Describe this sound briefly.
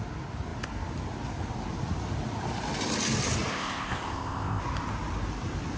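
Road traffic.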